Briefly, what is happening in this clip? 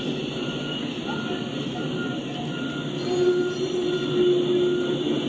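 Freight cars (tank cars, boxcars and covered hoppers) rolling past: a steady rumble of steel wheels on the rails.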